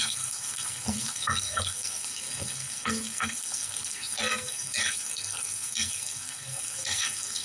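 Sliced onion, green chillies and garlic frying in oil on an iron tawa: a faint steady sizzle, with irregular scrapes and taps of a metal spatula stirring them.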